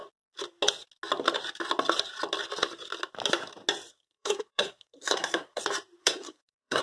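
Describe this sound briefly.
A spoon stirring a thick gram-flour and rice-flour batter in a stainless steel bowl, scraping and slapping against the metal in quick irregular strokes, with brief pauses between runs of strokes. The batter is being beaten smooth so that no lumps are left.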